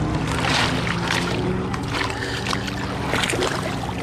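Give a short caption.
Water splashing several times in quick bursts as a hooked bass thrashes at the surface in shallow water while being landed. Under it runs a steady low drone of a motorboat engine on the lake.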